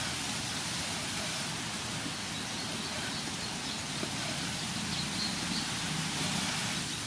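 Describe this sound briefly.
Steady outdoor background noise, an even hiss with no clear pitch, with a few faint taps.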